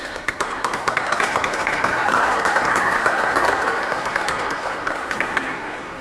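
A congregation applauding, the individual claps distinct, swelling for about three seconds and then dying away.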